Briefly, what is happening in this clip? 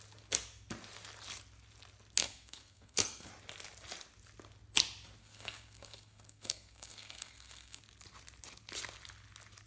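Hands kneading, poking and stretching glittery slime: sticky squishing and crinkling, with irregular sharp pops and snaps.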